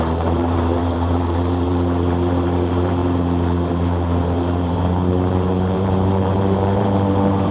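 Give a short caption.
Bensen B8M gyrocopter's engine and pusher propeller being throttled up.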